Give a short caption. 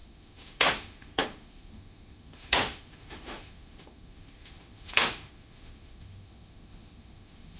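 An object repeatedly thrown against a charcoal-smudged paper surface.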